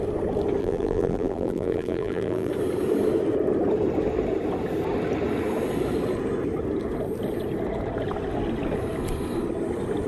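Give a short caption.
Steady muffled rumble of swimming-pool water heard through an underwater microphone, with faint bubbling and gurgling from air released under water.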